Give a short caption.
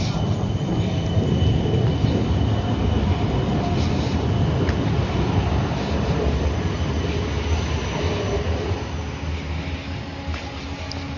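A GVB Amsterdam tram running slowly past close by on its rails.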